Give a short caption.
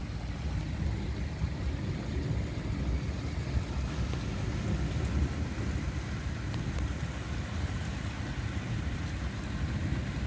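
Thunderstorm heard as a steady low rumble of distant rolling thunder, with a faint hiss above it and no sharp cracks.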